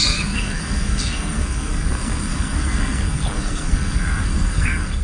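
A few short bird calls, one near the start, one about a second in and one near the end, over a steady low rumble.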